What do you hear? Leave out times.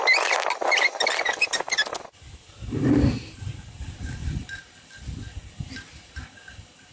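A child's voice speaking in short bits.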